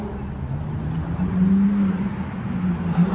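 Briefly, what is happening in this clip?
Street traffic: a car engine passes loudly.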